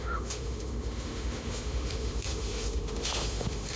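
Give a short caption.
Pink Lady apple-tree leaves and twigs rustling by hand, with scattered small clicks and snaps as young apples are pulled off the branch during fruit thinning, over a low steady hum.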